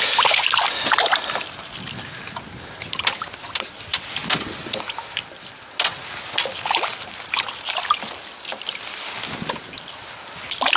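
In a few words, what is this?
water splashing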